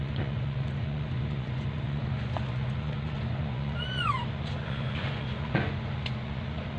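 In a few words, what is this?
macaque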